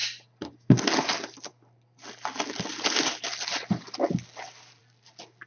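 Shrink-wrapped cardboard box being handled and turned over: irregular rustling of plastic wrap and scraping of cardboard, with two sharp clicks at the start.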